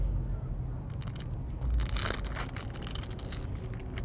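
Plastic wrap crinkling and rustling as raw marinated pork skewers are peeled off their foam trays, with a denser crackling burst about two seconds in.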